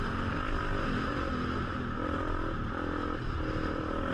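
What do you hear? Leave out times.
Enduro dirt bike engine running under way, its revs rising and falling as it is ridden over rough trail, with a few knocks and clatter from the terrain.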